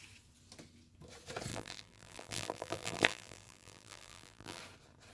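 Paper being handled and cut with scissors: scattered faint rustles and snips, with one sharper click about three seconds in.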